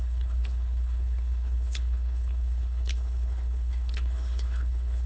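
A person chewing a mouthful of Chapagetti black-bean-sauce noodles, with a few faint scattered mouth clicks, over a steady low electrical hum that is the loudest sound.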